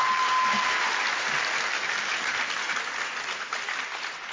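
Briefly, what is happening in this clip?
Audience applauding, dying away gradually.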